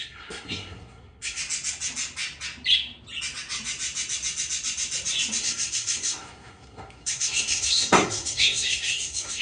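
Budgerigars chirping in their cages, with long stretches of fast, evenly repeated high chirps. A single knock about seven and a half seconds in comes from a wooden nest box being handled.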